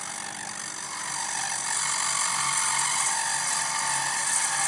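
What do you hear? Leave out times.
Home-built bearing lathe running.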